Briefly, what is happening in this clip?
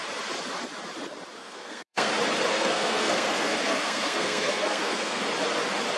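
Steady rush of Niagara Falls, water pouring over the crest.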